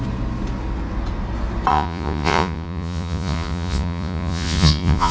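Metal clinks and clanks from a motorcycle rear wheel with a steel rear sprocket being handled and turned over on concrete. There are about five sharp knocks with a short ring, the loudest a little past halfway, over a steady low hum.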